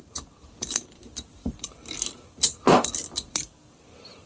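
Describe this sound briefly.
Scattered metallic clicks and clinks of a socket and ratchet being worked on a brake caliper's bleeder screw and handled.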